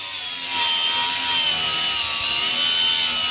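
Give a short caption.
Angle grinder with a cut-off disc cutting steel reinforcing bar into short lengths for tie-beam stirrups. The motor's whine sags in pitch as the disc bites, and a few times it briefly slows and picks up again between cuts.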